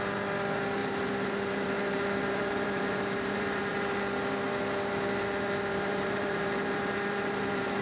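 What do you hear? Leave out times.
CompKorea CKDX 660 rotary screw air compressor running.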